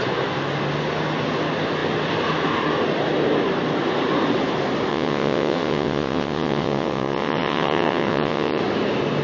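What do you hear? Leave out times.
Airbus A320-232 jet engines (IAE V2500 turbofans) landing.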